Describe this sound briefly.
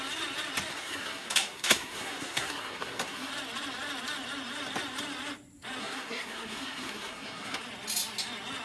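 Small 12-volt electric winch whining under heavy load as it drags a steel hog trap holding two grown hogs up into a trailer, its pitch wavering with the strain.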